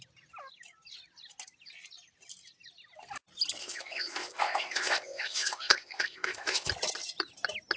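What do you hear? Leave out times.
Francolin chicks giving a few short calls.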